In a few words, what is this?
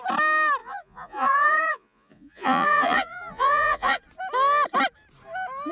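goose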